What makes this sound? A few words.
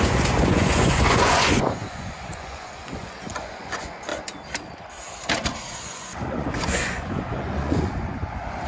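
bicycle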